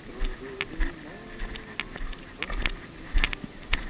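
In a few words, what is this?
footsteps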